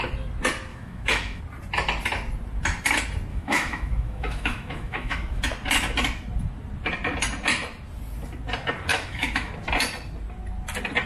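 A steel combination wrench working a nut on a UTV roll-cage mount, giving irregular metallic clicks and taps, some in quick clusters.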